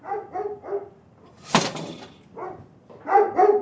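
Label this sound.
dog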